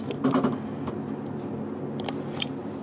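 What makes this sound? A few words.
knocks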